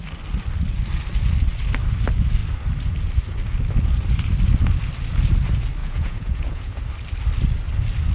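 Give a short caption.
Mountain bike being ridden on a trail.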